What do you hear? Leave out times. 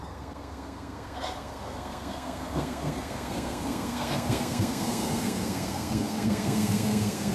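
Merseyrail electric multiple unit running into the station.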